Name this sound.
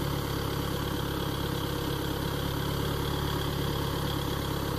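car engine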